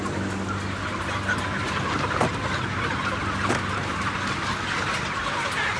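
A large flock of broiler chickens clucking and calling together in a dense, continuous chatter, over a steady low hum from the house's big ventilation fans that fades near the end.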